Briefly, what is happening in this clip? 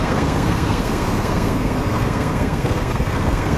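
Steady wind rush on the microphone of a moving motorcycle, with the bike's engine and road noise underneath.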